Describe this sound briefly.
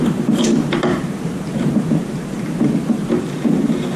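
Hands handling a cable and an HDMI bulkhead connector on an underwater camera housing: scattered small clicks, taps and rustles.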